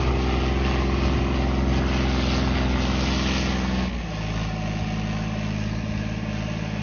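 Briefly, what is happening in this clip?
John Deere 5105 tractor's three-cylinder diesel engine running steadily.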